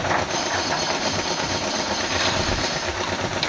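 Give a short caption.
Portable drum concrete mixer running steadily while it mixes concrete.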